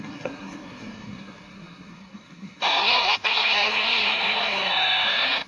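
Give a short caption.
Low engine and cabin rumble from a Suzuki Jimny crawling along a rough track.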